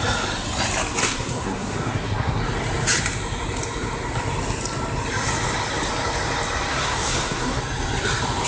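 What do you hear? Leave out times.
Steady low rumble of a running vehicle, with a faint steady hum through it and a few light clicks.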